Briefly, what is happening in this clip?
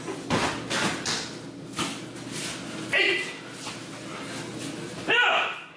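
Aikido throws in quick succession: bodies repeatedly hit the tatami mats in breakfalls, each landing a sharp slap or thud.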